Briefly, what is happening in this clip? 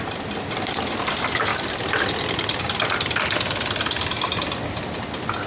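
Battery-powered Zuru Robo Fish toys swimming in a sink of water, their tail mechanisms making a faint, rapid, even ticking.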